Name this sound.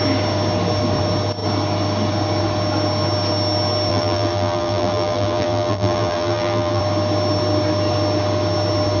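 vacuum cleaner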